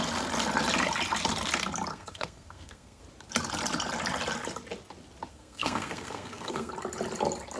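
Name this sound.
pouring water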